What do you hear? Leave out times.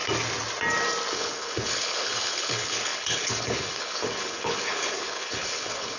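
Diced onion and fresh tomato sizzling in oil in a nonstick frying pan, stirred with a wooden spoon that clicks and scrapes against the pan now and then.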